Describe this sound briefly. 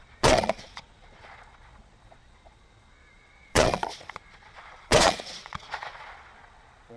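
Suppressed 6.5 Grendel AR-15-style rifles firing in turn at hogs.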